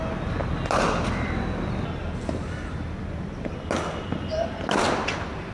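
Cricket bats striking balls in practice nets: four sharp cracks at uneven gaps, the loudest about half a second in and another near the end.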